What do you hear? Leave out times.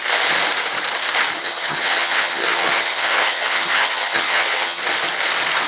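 Clear plastic vacuum-bagging film crinkling and rustling as it is handled and pulled off a freshly cured composite aileron. The dense crackle goes on without a break.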